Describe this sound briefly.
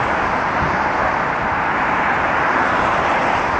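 Steady noise of road traffic on an elevated road bridge, with no single vehicle standing out.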